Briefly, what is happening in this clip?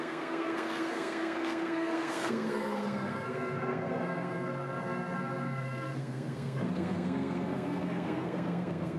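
Race car engines running at idle, a steady engine drone with mechanical noise.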